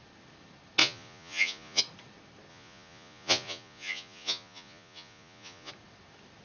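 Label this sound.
desoldering pump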